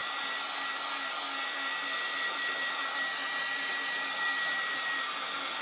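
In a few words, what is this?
hair dryer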